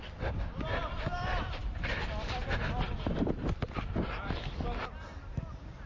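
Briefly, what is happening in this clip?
Football players shouting and calling to each other over a steady low wind rumble on a head-mounted action camera, with a few sharp thuds of the ball being kicked.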